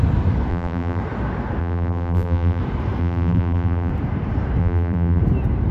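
Steady low rumble of outdoor city street noise, with no single event standing out.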